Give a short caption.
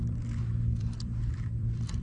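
Baitcasting reel being handled after a cast: a few scattered short clicks and scrapes over a steady low hum.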